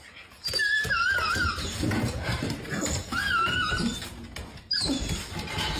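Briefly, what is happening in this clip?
Australian cattle dog whining in high, wavering cries as a morning greeting.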